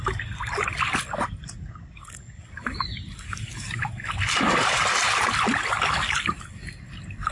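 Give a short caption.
Macaques swimming and splashing in a pool of water.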